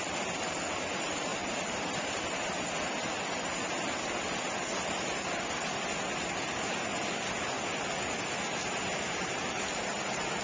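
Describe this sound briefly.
Heavy rain falling steadily on roofs and wet paving: a constant, even rush with no break or change.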